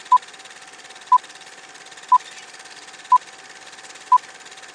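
Old film-leader countdown effect: five short, identical beeps, one each second, over a faint steady hiss and a thin steady hum.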